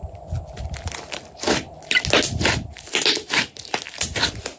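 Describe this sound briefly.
Glossy slime being poked, squeezed and stretched by hand, giving dense runs of sharp crackles and pops with short pauses.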